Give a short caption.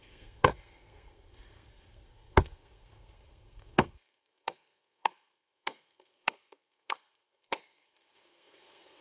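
Hatchet chopping wood, pointing wooden stakes.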